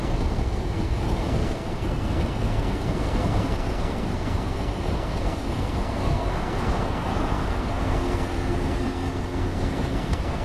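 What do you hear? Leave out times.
Yamaha YZF1000R Thunderace's inline-four engine running while the motorcycle is ridden, under steady heavy wind rumble on the rider's microphone.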